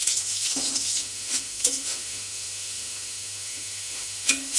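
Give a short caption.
Garlic cloves and sliced onion sizzling in hot oil in a steel karahi over a gas burner, with a metal spoon scraping and clicking against the pan as it is stirred.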